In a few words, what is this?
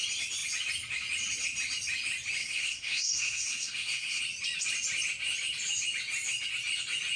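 bird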